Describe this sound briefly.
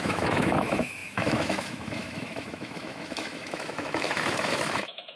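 Downhill mountain bike riding fast over loose rock and stones: tyres crunching and clattering on the rocks, with the bike's chain and frame rattling.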